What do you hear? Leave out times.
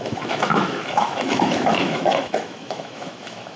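Dog eating from a ceramic bowl.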